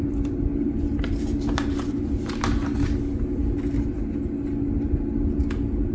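A steady low hum with a rumble underneath, over which a paper sticker backing crinkles and ticks faintly a few times as it is handled and pressed against a phone.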